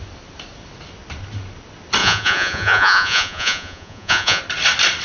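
Clattering clicks and knocks of a Nerf blaster battle with children scuffling and running: a dense burst lasting over a second about halfway through, then a shorter burst of sharp clicks about two seconds later.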